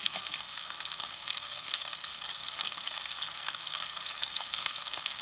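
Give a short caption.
Hot oil sizzling steadily in a pot of frying sliced onions with dollops of ginger-garlic and onion paste, with fine crackling throughout.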